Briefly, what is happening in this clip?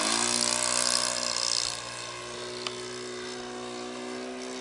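Radio-controlled model aeroplane engine running in flight overhead. Its pitch slides down as the plane passes.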